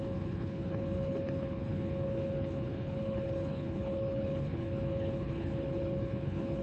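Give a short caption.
Steady drone inside a jet airliner's cabin at the gate, an even rumble with two steady whining tones over it and a couple of faint clicks.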